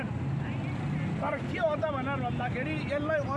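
A man talking, with a steady hum of street traffic behind him.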